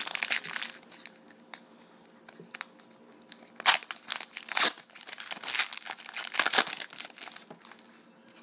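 A foil trading-card pack being torn open and its wrapper crinkled in the hands. It comes as irregular bursts of crackling and tearing, loudest a little past the middle.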